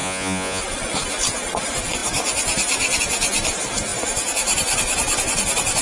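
Steel blade of an Ontario RAT-1 folding knife rubbed by hand against the flat face of a felt polishing wheel loaded with polishing paste: a steady, scratchy rubbing made of quick, even strokes.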